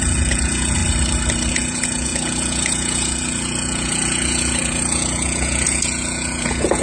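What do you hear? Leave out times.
Handling of a small generator's ignition module on its sheet-metal bracket with a screwdriver: a few scattered clicks and knocks of metal and plastic.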